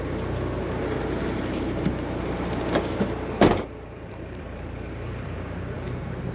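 Heavy truck engine running steadily, with a few sharp clicks and one loud clunk about three and a half seconds in, after which the sound drops quieter.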